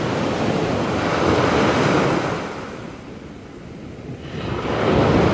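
Small waves breaking and washing up onto a sandy beach: two swells of surf, the first peaking about one and a half seconds in, the second near the end.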